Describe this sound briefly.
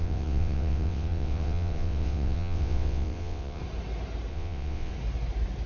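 Car engine and road rumble heard from inside the cabin of a moving taxi.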